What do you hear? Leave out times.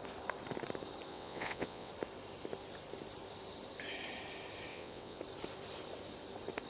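A chorus of night insects singing steadily at one high pitch, the continuous trilling of crickets on a late-summer night.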